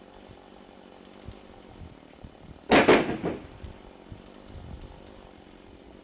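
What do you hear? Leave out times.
Jonsered chainsaw running at idle, revved in two short loud bursts.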